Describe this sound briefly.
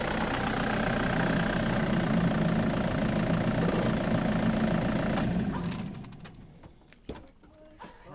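A car engine running and growing steadily louder.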